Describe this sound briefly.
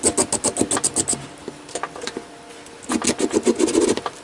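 Hand file rasping across the edge of a small cut metal plate to take off the burrs, in bursts of quick back-and-forth strokes with short pauses.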